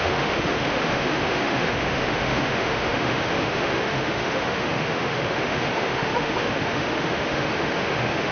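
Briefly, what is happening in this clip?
A steady, even rushing noise, like heavy rain or running water, holding constant throughout.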